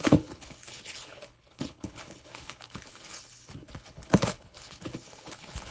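Cardboard shipping box being opened: a utility knife slitting the packing tape, with tearing and rustling of tape and cardboard. Two sharp knocks, one just after the start and a louder one about four seconds in.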